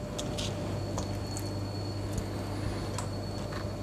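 Soft squishing and light clicks of wet rice stuffing being spooned and pressed into hollowed tomatoes and peppers, over a steady low hum.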